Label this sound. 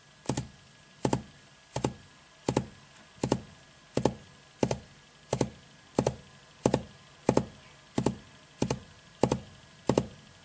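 knocking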